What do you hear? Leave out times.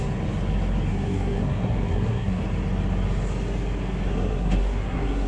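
Mercedes-Benz Unimog diesel engine running steadily as heard inside the cab while driving, a constant low drone with a few light knocks and rattles.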